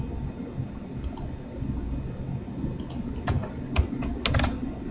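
Typing on a computer keyboard: a couple of key clicks about a second in, then a quicker run of keystrokes between about three and five seconds in.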